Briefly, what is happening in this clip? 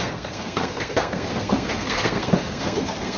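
Heavy rain mixed with hail pelting bare earth and corrugated tin sheets and roofs: a dense, steady patter of countless small hits.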